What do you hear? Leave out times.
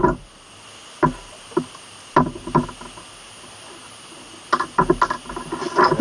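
Tools and work being handled on a wooden workbench: tongue-and-groove pliers and a leather knife sheath set down and picked back up, a series of sharp knocks and clacks.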